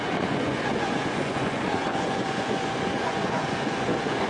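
Motorcycle running at road speed, with a steady rush of wind over the microphone and a faint steady tone for a couple of seconds in the middle.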